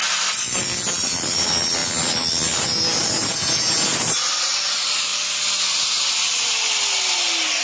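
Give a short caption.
Corded angle grinder sharpening a steel lawnmower blade.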